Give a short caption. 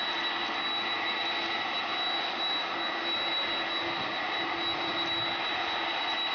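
McDonnell Douglas MD-11F freighter's three turbofan engines running at taxi power: a steady jet whine with high held tones, growing louder as the jet turns toward the microphone.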